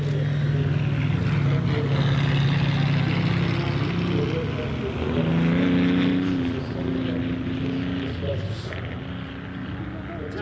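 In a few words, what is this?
car engine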